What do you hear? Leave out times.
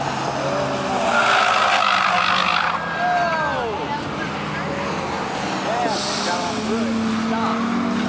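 Cars lapping a race track, their engines revving up and falling away through the gears as they pass.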